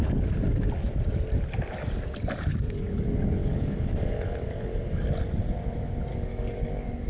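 Wind rumbling on the microphone, with water sloshing and dripping as a cast net is hauled up by hand while wading waist-deep.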